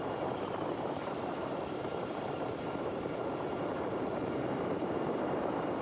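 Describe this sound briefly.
Motor scooter riding at speed on an open road: a steady rush of engine and wind over the microphone.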